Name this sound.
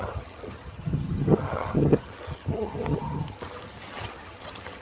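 voices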